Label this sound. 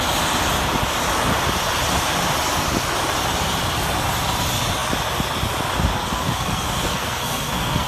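vehicle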